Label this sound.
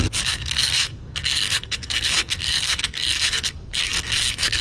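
drill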